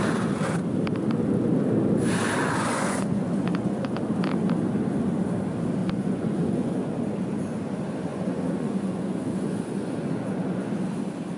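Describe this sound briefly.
Automatic car wash heard from inside the car: a loud, steady rumbling wash over the body.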